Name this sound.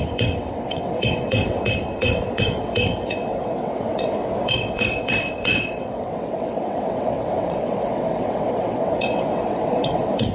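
hammer and anvil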